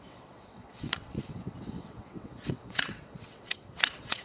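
Fiskars stand-up weeder being worked to clear a pulled weed from its metal claws, with the ejector knocking it off. Several sharp metallic clicks, the loudest about three and four seconds in, over rustling of the weed and soil.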